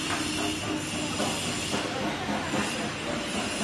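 HY-1300ZST paper slitter-rewinder running, with kraft paper feeding over its rollers and winding onto rolls. It makes a steady mechanical running noise with a faint hum and a few light clicks.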